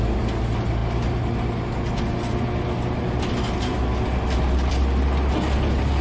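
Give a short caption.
Scania OmniCity single-deck bus on the move, heard from inside the passenger saloon: the diesel engine and driveline running with road noise.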